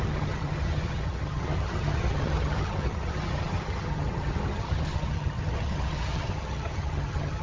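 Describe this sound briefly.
Twin 150 hp outboard motors running steadily at trolling speed, a low hum under the rush of the boat's wake water and wind on the microphone.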